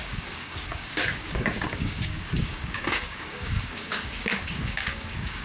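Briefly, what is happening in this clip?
Scattered clicks and knocks of hand tools and hard plastic being handled on a scooter: pliers put down and the plastic battery cover lifted off the under-seat compartment, with a steady hiss in the background.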